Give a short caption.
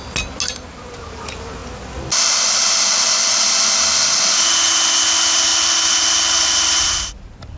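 Running tap water and wet sanding of a metal spoon-lure blank with fine sandpaper.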